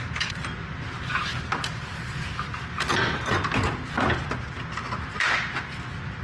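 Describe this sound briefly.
Hand tools and metal parts knocking and clanking at irregular intervals while the stock engine of a small vintage snowmobile is unbolted for removal.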